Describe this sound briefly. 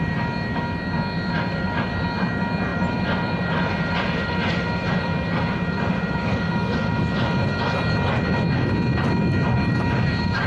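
Union Pacific 844, a 4-8-4 steam locomotive, approaching under steam with the Shiloh Limited excursion cars. Its exhaust beats grow louder and more distinct as it nears, over a steady hiss.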